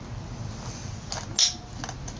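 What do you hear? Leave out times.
Stihl S10 two-stroke chainsaw being pull-started.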